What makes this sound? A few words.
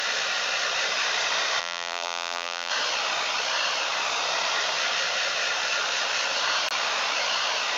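hair dryer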